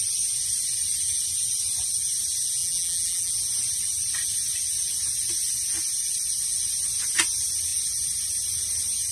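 Steady high hiss of outdoor background with a low hum under it, broken by a few faint clicks and taps, the sharpest about seven seconds in.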